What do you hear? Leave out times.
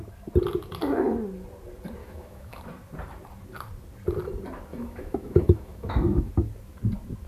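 Eating and food-handling sounds at a table: chewing, with irregular small clicks, knocks and low thumps from fingers working the food on the plate and the plastic bag.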